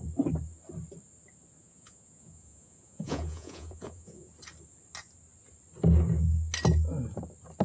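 Fishing gear and boxes knocking, clinking and scraping against a small boat as they are handled. The loudest thumps and clinks come about six to seven seconds in.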